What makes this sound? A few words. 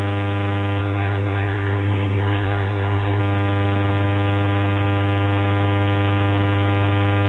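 electrical hum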